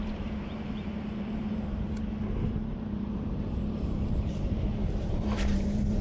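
Steady drone of an engine running, with low rumble underneath; about five and a half seconds in, a short swish as the fishing rod is cast.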